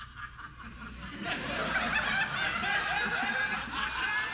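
Audience laughing, starting thinly and swelling into loud laughter from many people about one and a half seconds in.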